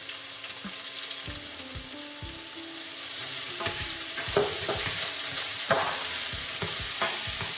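Diced onion sizzling in hot oil with cumin seeds in a non-stick frying pan, stirred with a spatula that scrapes and taps against the pan a few times. The sizzle grows louder about halfway through and eases a little near the end.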